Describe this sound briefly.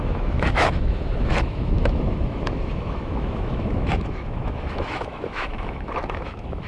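Wind buffeting the microphone over small waves lapping on the reef rocks, with scattered sharp clicks and knocks as a plastic tackle box is handled.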